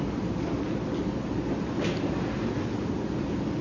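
Steady low room noise of a lecture hall with no speech, a low even rumble. There is one faint brief sound about two seconds in.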